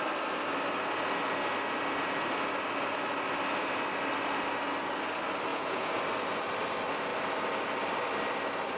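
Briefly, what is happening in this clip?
The Burgh Island sea tractor running steadily as it drives through shallow sea water: a constant mechanical drone with a steady high-pitched whine.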